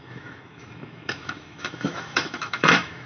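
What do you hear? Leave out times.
Small screwdriver clicking and scraping on a tiny screw in a plastic brush-cleaning box, with scattered light taps of plastic on plastic.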